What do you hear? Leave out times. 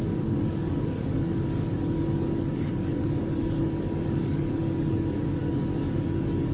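Steady drone of a tractor engine heard from inside the cab while driving alongside a working combine harvester.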